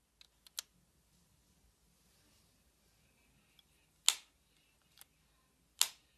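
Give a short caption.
Apple AirPods Pro charging case lid clicking shut and open.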